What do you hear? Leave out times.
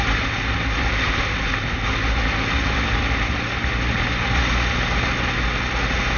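Motorcycle engine running at road speed under heavy wind noise on the microphone.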